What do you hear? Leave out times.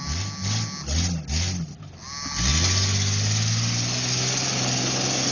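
An SUV's engine revving up and falling back again and again as it tries to drive out of deep mud, with loud bursts of rushing noise as it works.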